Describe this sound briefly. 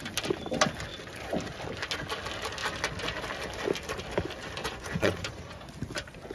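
Zwartbles sheep eating pellets and rolled grain from a metal trough.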